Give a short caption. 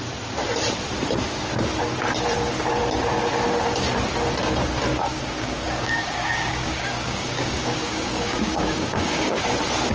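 Sliced peppers and onions sizzling in a metal wok as a spatula stirs them, with frequent sharp clicks and scrapes of the spatula against the pan.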